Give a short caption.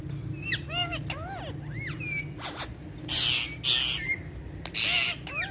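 Alexandrine parakeets calling: short whistles that rise and fall in pitch.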